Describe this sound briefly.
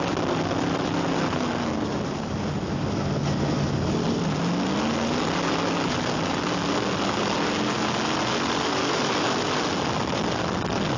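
Crate Sportsman dirt race car's V8 crate engine at racing speed, heard from inside the cockpit: loud and constant, its pitch climbing and falling off again lap after lap as the driver gets on and off the throttle through the turns.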